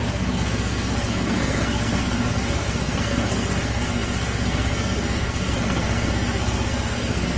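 Honda Elite 110 scooter's single-cylinder four-stroke engine idling steadily.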